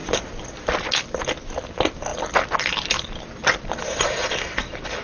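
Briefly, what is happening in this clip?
Close-miked chewing of a mouthful of rice mixed with spicy marinated cockles: irregular wet mouth clicks and smacks.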